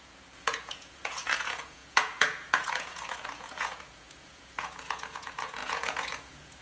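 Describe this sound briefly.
A steel spoon scraping and clinking against a perforated steel ladle and a batter bowl, with gram-flour batter drops sizzling as they fry in hot oil.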